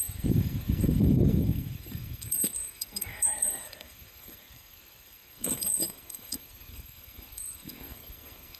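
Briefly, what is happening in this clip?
Studded steel tractor tyre chains clinking and jangling as the links are handled and hooked together, a series of sharp metal clicks with a light ringing.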